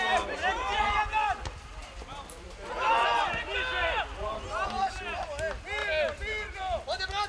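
Men's voices shouting and calling out on an outdoor football pitch, loudest about two and a half seconds in, over a steady low rumble.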